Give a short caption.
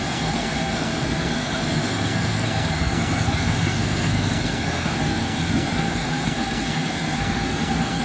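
Large sawmill band saw running steadily as a thick mahogany plank is fed through the blade, a loud continuous machine noise.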